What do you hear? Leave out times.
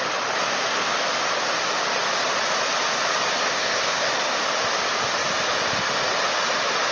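Steady, even rushing noise outdoors, growing slightly louder.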